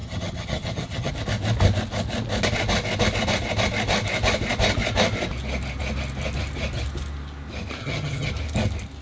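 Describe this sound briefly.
Small hand saw cutting through a field elm branch.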